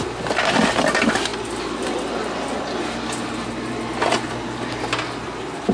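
A few short plastic clicks and rattles from a case full of fidget spinners being handled. The loudest cluster comes about half a second in, with single clicks later on.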